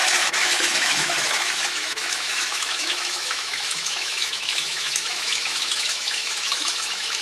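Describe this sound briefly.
Allia porcelain toilet flushing.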